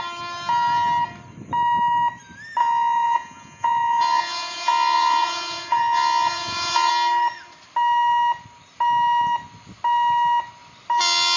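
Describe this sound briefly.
Electric locomotive's horn sounding as an express train approaches a level crossing.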